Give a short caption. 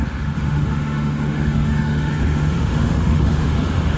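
CrossCountry Class 221 Super Voyager diesel-electric train pulling through the station, its underfloor diesel engines running with a low drone whose pitch steps up and down several times as the carriages go by.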